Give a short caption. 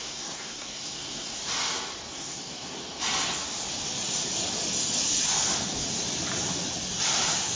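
Narrow-gauge NA-class 2-6-2T steam tank locomotive working slowly with its cylinder drain cocks blowing.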